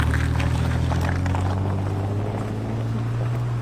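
A car engine pulls away and drives off down a dirt track, a steady low hum that slowly fades as the vehicle leaves, with scattered crackles from the tyres on the track.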